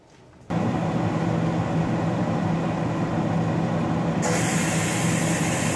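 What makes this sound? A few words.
pepper mill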